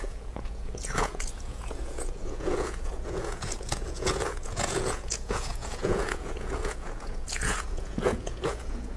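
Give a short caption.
Close-up chewing and biting of crunchy, crumbly food: a dense run of irregular crunches and crackles, mouthful after mouthful.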